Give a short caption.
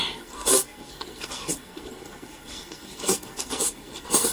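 A person slurping noodles from a bowl with chopsticks: a series of short, loud slurps with quieter chewing between them.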